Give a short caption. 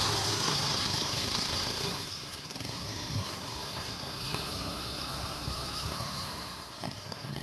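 Outdoor road traffic noise.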